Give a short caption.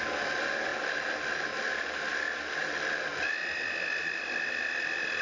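Small drone's electric motors and propellers whining, heard from its onboard camera.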